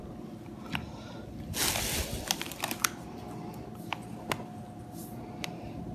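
Thin plastic produce bags and clamshell packaging crinkling as they are handled, with scattered light clicks and a longer rustle about one and a half seconds in.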